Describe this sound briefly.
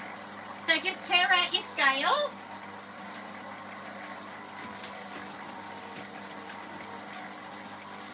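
Electric stand mixer running steadily on low speed, its motor humming as the flat beater turns a bowl of dry bath bomb mix.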